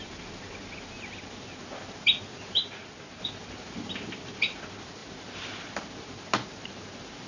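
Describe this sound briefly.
Newly hatching chicks peeping.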